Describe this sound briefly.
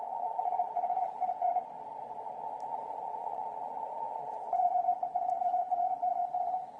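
Morse code (CW) signal received on an Icom IC-7000 transceiver on the 15 m band.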